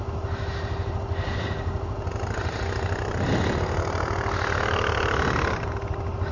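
ATV engine running steadily while the quad is ridden along a trail, growing louder for a second or two about two-thirds of the way through.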